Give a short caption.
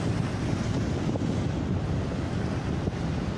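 Small waves breaking and washing up over a beach of dark pebbles, a steady surf hiss, with wind buffeting the microphone.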